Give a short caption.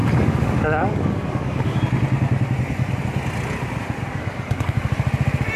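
Motorcycle engine running while riding, heard close from the bike itself as a steady, rapid, even beat.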